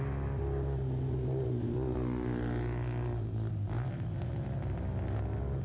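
Mini GP motorcycle engines running on the track, their pitch rising and falling as the riders accelerate and corner.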